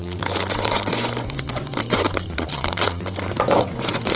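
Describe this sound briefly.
Thin plastic wrapper crinkling and tearing as it is pulled off a toy capsule by hand, a fast, irregular run of crackles.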